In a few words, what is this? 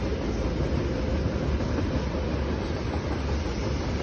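freight train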